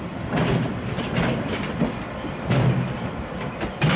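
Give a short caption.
Container flat wagons of a freight train rolling past, their wheels clattering over the rail joints in irregular knocks.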